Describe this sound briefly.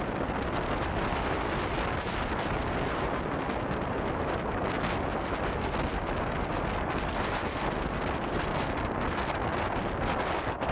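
Steady wind rush on the microphone of a camera mounted on a jeep driving across a flat sandy beach, mixed with the vehicle's running noise.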